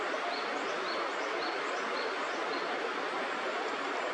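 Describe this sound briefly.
Steady rushing background noise.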